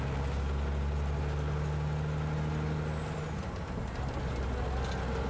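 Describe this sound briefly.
Kenworth truck's diesel engine heard from inside the cab, pulling steadily under load.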